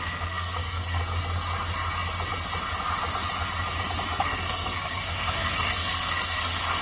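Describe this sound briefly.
Diesel locomotive running with a steady low hum.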